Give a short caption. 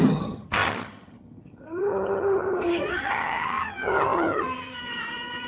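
A person crying and screaming.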